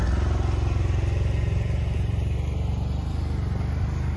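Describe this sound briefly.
A vehicle engine running with a low, steady drone that slowly fades over the span.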